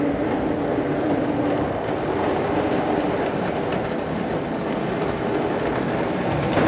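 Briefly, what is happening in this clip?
O gauge model tank locomotive running on its track, hauling a string of goods wagons. There is a steady mechanical running noise with light clicking from the wheels on the rail.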